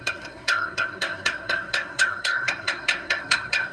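Chipping hammer striking a fresh stick weld on steel to break off the slag: rapid, even strikes about four a second, each with a short metallic ring. A steady low hum runs underneath.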